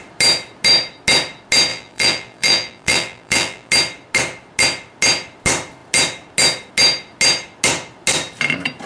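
Hand hammer striking red-hot flat steel bar on an anvil in a steady rhythm of about two blows a second, each with a short metallic ring, spreading the steel out wider. The last few blows are lighter and the hammering stops near the end.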